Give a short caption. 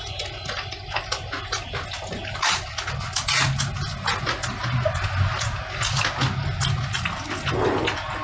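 Close-miked eating by hand: wet chewing and lip-smacking, and fingers squishing rice in runny kadhi curry. Small irregular clicks throughout.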